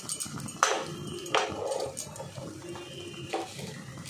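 Dried red chillies sizzling in hot oil in a small pan for a tempering, with a steady sizzle broken by sharp crackles about a second in and again a little later.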